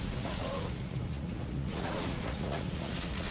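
Soft rustling of clothing and shifting on the treatment table as a patient lying on her back is positioned with arms crossed for a chiropractic adjustment, over a steady low room hum.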